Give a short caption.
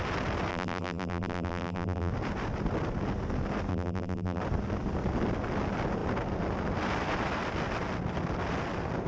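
Heavy wind buffeting the microphone of a camera on a motorcycle at road speed, with the motorcycle's engine humming at a steady pitch underneath.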